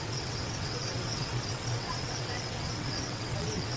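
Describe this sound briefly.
Insect chirping: a continuous, finely pulsing high trill over a low steady hum, with a few faint clicks.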